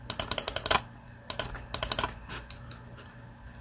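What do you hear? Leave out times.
Typing on a laptop keyboard.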